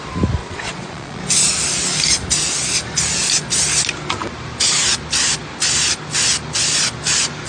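Aerosol spray-paint can sprayed in bursts, starting about a second in: one longer spray, then a run of short, quick bursts, about two or three a second, with a brief pause around the middle.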